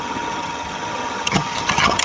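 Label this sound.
camera handling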